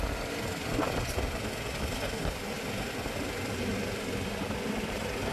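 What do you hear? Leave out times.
Golf cart riding along a paved road: a steady rumble and rattle from the moving cart.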